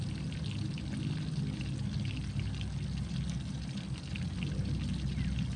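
Whole fish frying in oil in a metal pan over a wood fire: a steady sizzle with scattered small crackles, over a constant low rumble.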